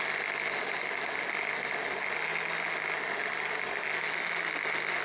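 Electric blender running steadily, grinding a wet spice paste of chillies, garlic, galangal, ginger, candlenut, lemongrass and andaliman with a little water.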